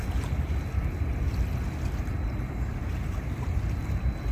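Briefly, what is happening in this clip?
Wind on the microphone making a steady low rumble by open water.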